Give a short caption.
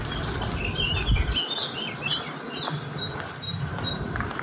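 Outdoor ambience with small birds chirping.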